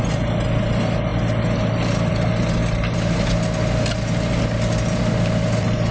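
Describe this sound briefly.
Ford 7610 tractor's four-cylinder diesel engine running steadily under load, pulling a three-furrow plough through the soil.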